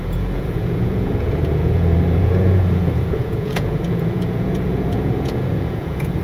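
Car driving, with steady engine and road rumble that swells a little around the middle. A short click about three and a half seconds in.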